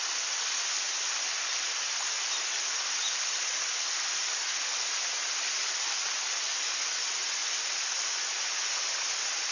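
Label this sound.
stream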